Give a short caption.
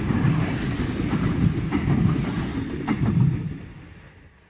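LNER Azuma high-speed train passing close by.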